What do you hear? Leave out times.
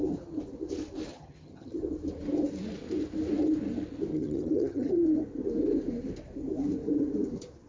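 A loft full of racing pigeons cooing, many low coos overlapping throughout.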